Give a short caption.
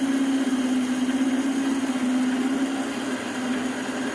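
Three Rivers horizontal metal-cutting band saw running with a steady hum, its blade cutting through an exhaust pipe to cut out the catalytic converter.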